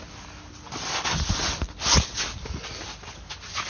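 Rustling and a few knocks from people handling a freshly landed catfish and shifting in heavy winter clothing, starting about a second in and loudest about two seconds in.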